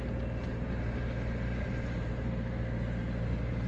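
Car engine and tyre noise heard from inside the moving car's cabin: a steady low hum.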